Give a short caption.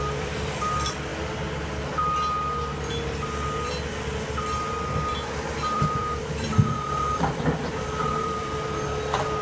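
Hydraulic excavator running steadily while it knocks down a brick chimney.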